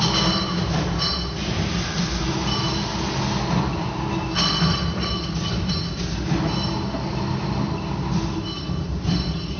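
Heavy machinery running with a steady low hum, broken by several bursts of high metallic squealing lasting a second or two each.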